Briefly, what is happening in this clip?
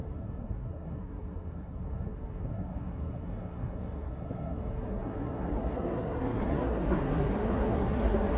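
A train crossing a steel truss railway bridge.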